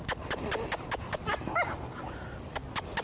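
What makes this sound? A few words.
clicks and dog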